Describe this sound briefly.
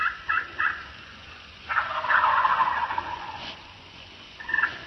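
Wild turkey calling.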